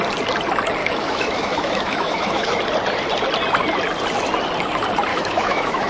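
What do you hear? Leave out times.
Small waterfall cascading over rock ledges into a pool: steady rushing and splashing of running water.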